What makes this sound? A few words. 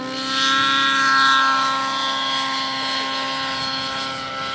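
model helicopter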